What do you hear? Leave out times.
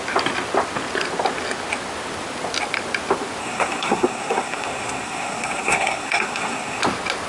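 Irregular small clicks and taps from wires being pushed into a plastic screw terminal block and its screws being turned with a small screwdriver, with a few louder knocks now and then.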